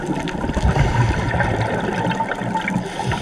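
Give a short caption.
Scuba diver breathing through a regulator underwater.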